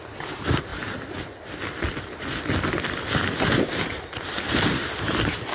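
Nylon fabric rustling and crinkling as a dry bag is pulled out of a rucksack, in uneven swells, with a single knock about half a second in.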